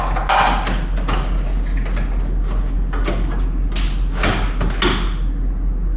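Handling noise from a plastic wiring harness and its connectors at the fuse box: a few sharp clicks and scrapes, spaced irregularly, over a steady low hum.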